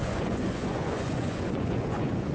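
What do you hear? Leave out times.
Large tour buses passing on a road: steady engine and tyre noise.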